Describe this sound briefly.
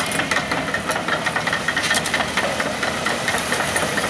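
Volvo crawler excavator's diesel engine running as the machine travels on its steel tracks, with many sharp track clanks and squeaks over the engine hum.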